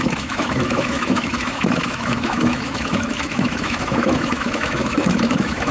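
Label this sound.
water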